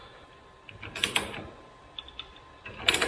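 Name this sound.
torque wrench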